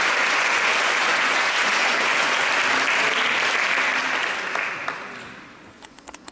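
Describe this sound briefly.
Audience applauding.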